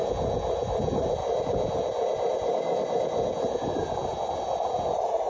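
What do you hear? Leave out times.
Electric drive motor and gearbox of a radio-controlled Hino 500 tractor-trailer whirring steadily as it drives over dirt, its pitch shifting slightly with speed, with a few low thumps from the wheels on bumps.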